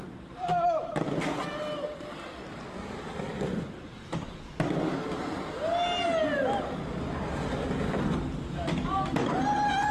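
Inline skate wheels rolling over rough pavement, with several sharp clacks as the skates strike the ground. Short shouted exclamations from people come in over it, one about half a second in, one past the middle and one at the end.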